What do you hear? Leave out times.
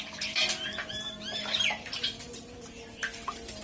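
Water splashing and sloshing in a stainless-steel bowl as cut fish pieces are washed by hand, with drips and sharp splashes now and then.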